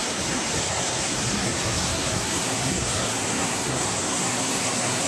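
Ocean surf breaking on the shore, a steady rush of waves, with wind buffeting the microphone.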